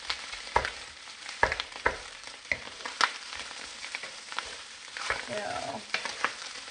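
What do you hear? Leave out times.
Rice frying in browned butter in an electric wok: a steady sizzle, broken by frequent irregular sharp clicks and taps of a wooden spoon stirring and breaking up clumps of rice.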